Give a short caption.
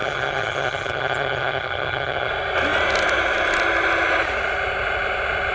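Radio-controlled model tank running, a steady engine-like drone with several steady tones, broken by louder, noisier spells with dense clicking.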